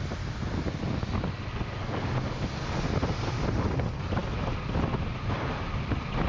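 Wind buffeting the microphone of a camera on a moving motorcycle, a steady rush of noise over the low rumble of the bike and road.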